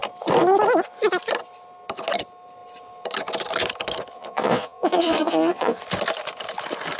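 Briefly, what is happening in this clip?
Metal clinks, clicks and knocks of hand tools and latch hardware as a door handle and latch assembly is screwed onto a skid steer's glass door.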